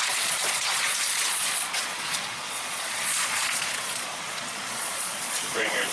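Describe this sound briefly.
A heavy wooden sign frame of lumber posts and a plywood panel being lifted and shifted by hand: scattered knocks and scrapes of wood.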